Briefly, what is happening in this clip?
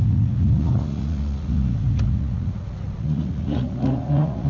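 A nearby pickup truck's engine being revved, heard from inside a car's cabin.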